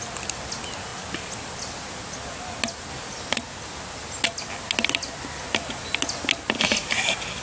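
A string of irregular sharp clicks and taps over a quiet background, with a few bunched close together a little past the middle.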